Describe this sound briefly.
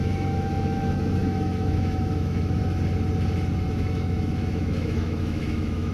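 Mercedes-Benz O-500U city bus's diesel engine pulling away.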